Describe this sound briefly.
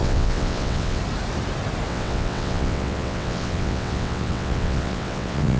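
Steady rain with rolling thunder.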